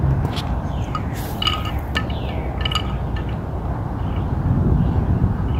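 Wind blowing through leafy trees ahead of a thunderstorm, a steady rushing noise. Between about half a second and three seconds in come a few short, bright ringing clinks at the same pitches each time.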